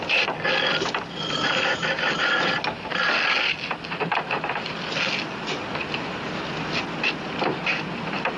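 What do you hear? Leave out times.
An old wooden shed door creaking and scraping as it is pulled open, with scattered knocks and rattles.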